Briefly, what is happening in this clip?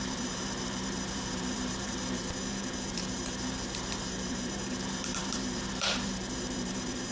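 Steady webcam-microphone hiss and mains hum.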